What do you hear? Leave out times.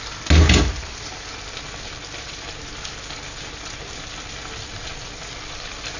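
Meat, potatoes and greens in a frying pan giving a faint, steady sizzle, broken by sharp knocks.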